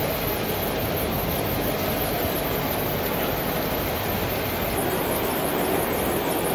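Steady, even background din of a busy exhibition hall, with no single sound standing out.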